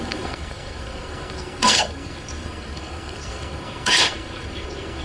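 Metal spatula clanking and scraping against a metal wok while stir-frying noodles: two sharp clanks with a short ring, about two seconds apart, over a faint steady hiss.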